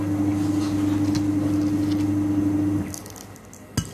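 A steady, even-pitched mechanical hum that cuts off suddenly about three seconds in, followed by a sharp click near the end.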